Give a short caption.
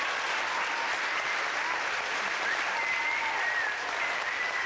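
A large audience clapping steadily and loudly, with a few drawn-out high cheers over the clapping.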